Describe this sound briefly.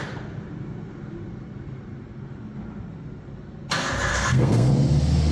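Toyota Avanza engine running through a newly fitted aftermarket exhaust: a bass-type JS Racing muffler and a Scott resonator, with the centre silencer replaced by a straight pipe, giving a deep, bassy note.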